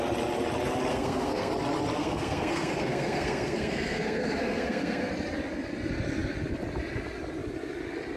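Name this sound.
helicopter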